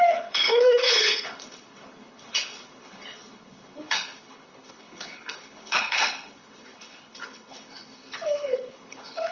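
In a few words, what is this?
dog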